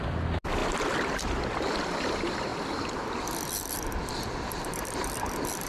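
Creek water flowing: a steady rush of running water.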